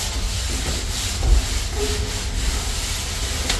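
Damp sponge float rubbing over the edges of a fresh top coat of joint compound, a soft scrubbing in repeated strokes.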